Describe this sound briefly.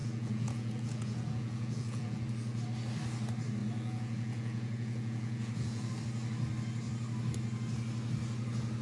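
A steady low hum, with faint rustling and small clicks of fabric strips being handled and wrapped.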